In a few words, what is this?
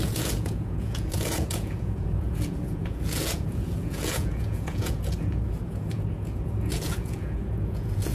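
knife chopping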